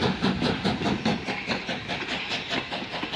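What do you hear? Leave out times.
Steam locomotive No. 90, a 2-10-0, blowing its steam whistle in a long blast of several tones at once.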